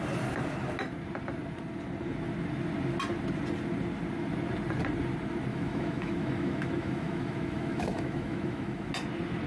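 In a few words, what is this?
cooking utensils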